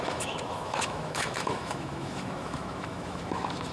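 Tennis ball struck by rackets and bouncing on a hard court during a doubles point: a string of short, sharp pops, the loudest just after the start, a cluster about a second in, and a lone one about three and a half seconds in.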